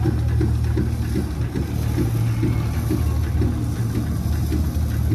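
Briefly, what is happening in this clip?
A motor or engine running steadily.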